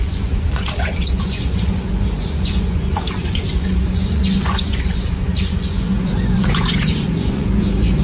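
Water dripping and splashing lightly in a basin as a newborn kitten is washed by hand, with a few small splashes about a second in, near the middle and around seven seconds, over a steady low hum.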